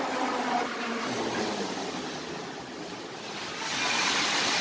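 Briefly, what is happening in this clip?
Kyiv metro train pulling into the station: loud wheel and motor noise with a whine that falls slowly in pitch as the train slows.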